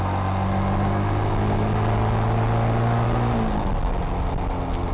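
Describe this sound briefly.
Suzuki Marauder 125's single-cylinder four-stroke engine running through its stock exhaust while riding.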